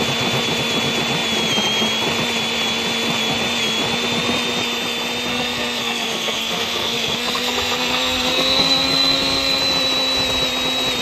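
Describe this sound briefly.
Electric drill boring a half-inch twist bit through a tractor's steel roll bar, enlarging a pilot hole.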